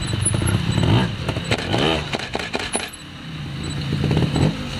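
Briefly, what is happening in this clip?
Trials motorcycle engine revving in repeated short bursts of throttle as the bike is ridden over rocks.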